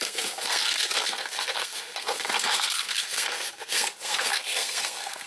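Plastic packaging crinkling and tearing as a wrapped package is opened by hand: a dense, continuous run of crackles and rustles.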